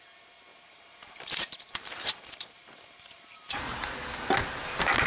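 Light metallic rattling and sharp clicks, like jingling keys, for about a second and a half. From about three and a half seconds in, a steady rush of handling noise and further knocks as the camera is picked up and moved.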